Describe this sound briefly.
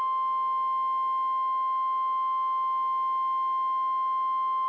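NOAA Weather Radio warning alarm tone.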